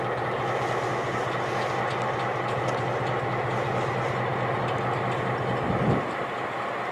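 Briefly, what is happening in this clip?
Diesel switcher locomotives idling with a steady low engine hum.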